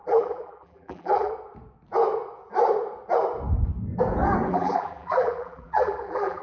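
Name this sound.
dog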